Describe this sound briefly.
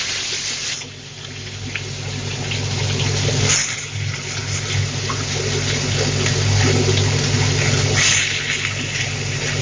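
Diced pumpkin frying in hot mustard oil in an aluminium kadai.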